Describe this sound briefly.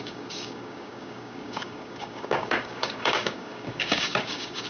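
Old Bay seasoning shaken from its tin onto a paper plate.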